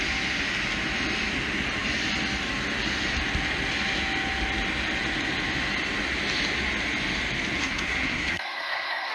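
HO-scale model train running on the layout track, heard close from a camera riding on the train: a steady rolling rumble and hiss. The low rumble stops abruptly near the end.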